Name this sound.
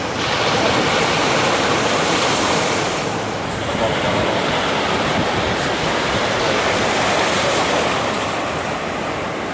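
ocean surf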